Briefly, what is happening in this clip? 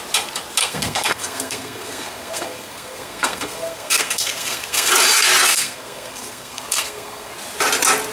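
Handling of a small countertop oven and its pan.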